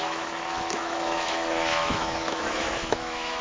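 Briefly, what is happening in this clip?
Engine and propeller of a radio-controlled scale Christen Eagle biplane model running steadily in flight, a droning buzz holding an even pitch.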